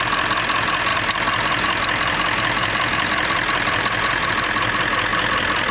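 Ford 7.3 L Power Stroke V8 diesel idling with a valve cover removed: a loud, steady engine note with fast, dense clatter from the exposed rockers and injectors. The engine is one shown as having serious blow-by.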